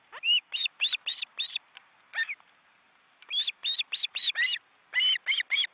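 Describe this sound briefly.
Ospreys calling at the nest.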